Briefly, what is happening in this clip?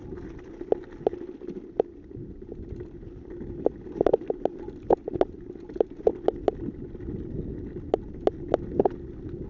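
Mountain bike rolling down a rough, rocky dirt trail: a steady low hum with many sharp clacks and rattles as it bumps over rocks.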